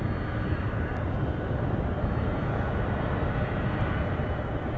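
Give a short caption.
Airbus A350-900's Rolls-Royce Trent XWB turbofans on final approach with the landing gear down: a steady jet rumble with a faint high whine. It grows louder as the airliner comes close and passes.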